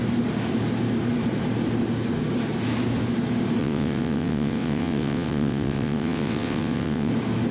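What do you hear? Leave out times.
Twin 250 hp outboard motors running steadily at cruising speed, a constant engine hum over the rush of wind and the boat's wake.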